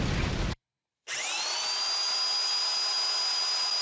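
About a second of loud rushing noise that cuts off abruptly. After a short silence, a corded Black & Decker electric drill whines up to speed, runs steadily, and begins to wind down near the end. It is cranking a 3D-printed single-cylinder engine through its flywheel, and the engine does not fire.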